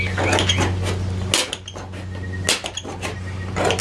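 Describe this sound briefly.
Tin snips cutting through thin sheet-metal trailer siding: a run of sharp metallic snips and crinkles.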